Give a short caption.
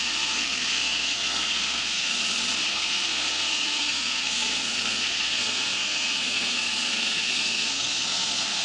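Ultralight trike's engine running steadily in flight, under a constant loud rush of air.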